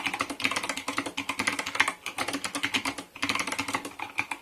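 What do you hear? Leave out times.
Continuous fast typing on a mechanical keyboard with clicky Kailh Box Navy switches and PBT keycaps in a plastic 60% case.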